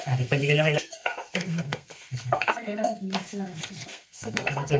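Wooden rolling pin rolling out chapati dough on a wooden board, a low rumble in repeated back-and-forth strokes about half a second each, with light wooden knocks and clatter.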